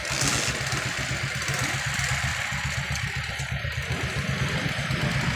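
An engine idling steadily, a fast even low throb with no revving.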